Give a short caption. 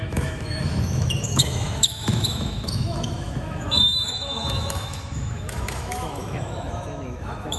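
Basketball game in a sports hall: the ball bouncing on the hardwood court, short sneaker squeaks and players' voices, echoing in the hall.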